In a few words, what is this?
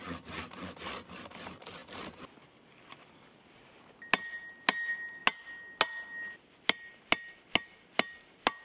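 saw and hatchet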